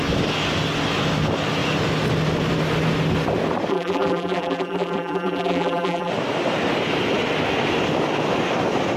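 Jet aircraft engine noise: a steady drone with a low hum that cuts off about three and a half seconds in, leaving a rough rushing noise.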